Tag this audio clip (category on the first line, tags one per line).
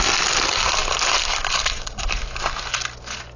Sound effects > Objects / House appliances
Blue-brand
Blue-Snowball
crumple
foley
paper